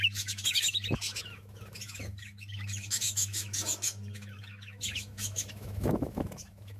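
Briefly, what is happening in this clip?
A flock of budgerigars chattering and squawking, with many short, overlapping high calls and a steady low hum underneath.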